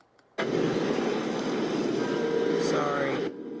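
A few soft computer-mouse clicks, then a film soundtrack starts abruptly through computer speakers. It plays about three seconds of loud, dense, noisy sound with a brief rising tone near the end, and then a man's voice begins.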